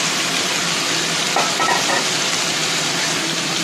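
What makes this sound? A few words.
frying food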